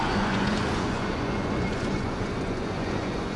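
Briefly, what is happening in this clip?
Road traffic noise, with vehicles passing one after another as slow swells in a steady rush.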